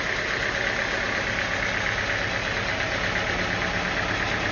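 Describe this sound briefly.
Band sawmill running steadily, its blade sawing lengthwise through a large teak log, a continuous mechanical drone of the machine with the noise of the cut.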